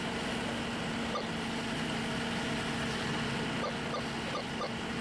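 Fire apparatus diesel engines running steadily, with a constant hum under an even rushing noise, as engines do while working the pump and aerial ladder at a fire.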